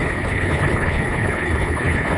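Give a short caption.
ATV engine running steadily at cruising speed on pavement, heard from a camera mounted on the quad, mixed with wind rushing over the microphone.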